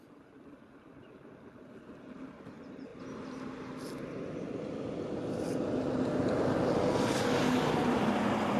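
Truck engine and tyre noise growing steadily louder as it drives up the road, passing close by near the end.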